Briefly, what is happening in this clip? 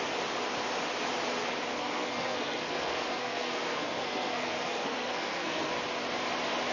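RF-500C gear-head drill-milling machine with a 4 HP three-phase motor, running steadily: an even hiss with a low, constant whine from the motor and gearbox.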